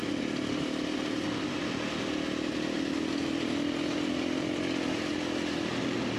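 Husqvarna FE350 dirt bike's single-cylinder four-stroke engine running at a steady pace on a gravel track, heard from the rider's camera over a rush of wind and gravel noise.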